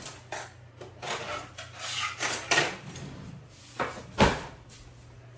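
Kitchen handling sounds: dishes and a cupboard being handled, with rustling and clatter and one sharp knock about four seconds in.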